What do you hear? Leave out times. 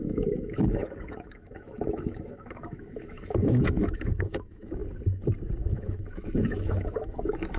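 River water sloshing and gurgling close to the microphone.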